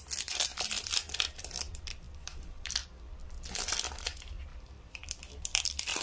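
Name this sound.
candy wrapper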